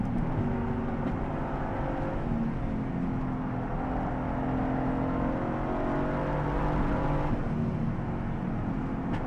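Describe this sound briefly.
Aston Martin GT4 race car's V8 engine running hard at speed, its pitch climbing and dropping with throttle and gear changes.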